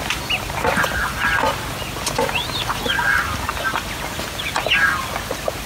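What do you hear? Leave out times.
A flock of young ducks peeping and chirping softly, with short calls overlapping as they feed.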